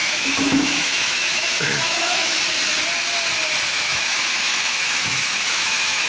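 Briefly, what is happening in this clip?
Steady hissing noise with a faint high whine, the sound of a machine or power tool running on a construction site.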